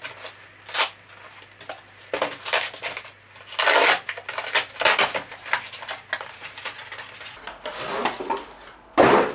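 Cardboard shipping box being opened by hand: packing tape slit and torn, the flaps pulled back and the cardboard rustling and scraping in irregular bursts. The bursts are loudest about three and a half seconds in and again near the end.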